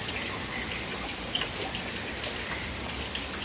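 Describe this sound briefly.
Water trickling and dripping over rocks, with many small irregular drips and ticks over a steady high-pitched hiss.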